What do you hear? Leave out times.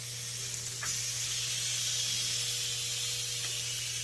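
Marinated chicken wings on bamboo skewers sizzling on the hot grates of a gas grill.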